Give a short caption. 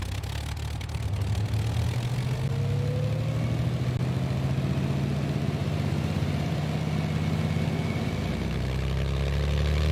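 Rolls-Royce Merlin Mark 22 V12 aero engine running with its propeller turning.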